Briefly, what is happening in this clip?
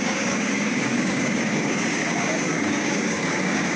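An engine idling steadily, an even mechanical hum with no change in level.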